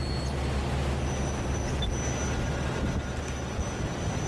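Mack heavy-haulage prime mover's diesel engine running with a steady low rumble as it pulls the oversize load at walking pace.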